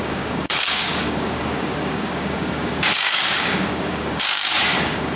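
A cordless impact wrench with a 14 mm socket, run in three short bursts to loosen the front flange bolts of the Honda Pilot's driveshaft. A steady low hum runs underneath.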